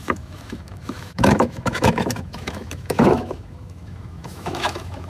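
Clear plastic toy packaging being handled: a few scattered rustling crackles and clicks, the loudest a sharp knock a little past three seconds in.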